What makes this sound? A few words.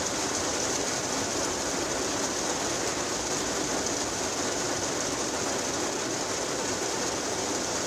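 rain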